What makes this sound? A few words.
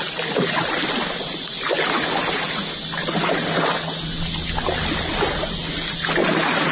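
kayak paddle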